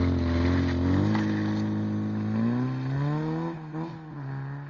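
Zastava 101 hatchback's engine revving hard as the car drifts on snow; the engine note drops about a second in, climbs again around three seconds, dips briefly near four seconds, then fades as the car pulls away.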